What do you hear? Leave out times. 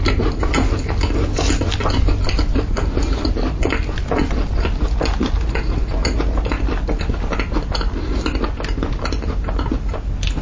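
Close-miked chewing of a macaron, full of many quick wet mouth clicks and smacks.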